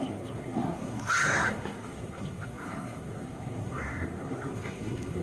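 A bird calling: one loud call about a second in, and a fainter one about three and a half seconds in.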